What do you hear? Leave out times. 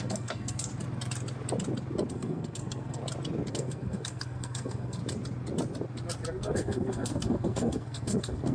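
Motorcycle engine running steadily at low speed, with a rapid clatter of clicks and rattles from the buffalo cart on a paved road.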